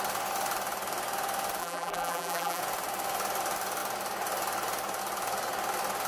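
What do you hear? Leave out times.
Film projector running steadily, its shutter and pull-down claw making a rapid, even mechanical clatter with a steady hum underneath.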